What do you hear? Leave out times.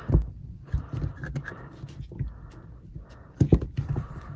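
Irregular plastic clicks, knocks and rustling from hands handling a Whirlpool dishwasher's drain pump housing and corrugated drain hose.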